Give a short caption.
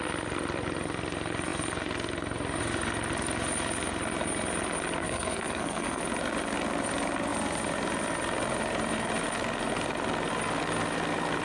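Helicopter flying low overhead and coming in to land. A steady rotor and turbine noise carries a thin high turbine whine.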